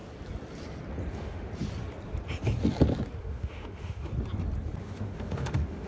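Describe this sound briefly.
Wind rumbling on the microphone, with scattered knocks and clunks of gear being handled on rafted-up plastic kayaks while a motor is fitted.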